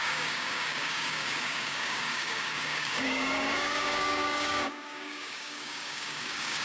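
Union Pacific 3985 Challenger steam locomotive hissing steam as it moves slowly. About three seconds in, its steam whistle blows one chord-like blast of under two seconds that cuts off sharply. The hiss dips after the whistle stops, then builds again.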